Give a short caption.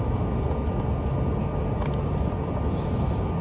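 Cabin noise inside an E5 series Shinkansen car running on the line: a steady low rumble from the wheels and track.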